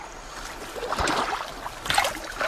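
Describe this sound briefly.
Water splashing and lapping as a platypus swims and paddles at the surface.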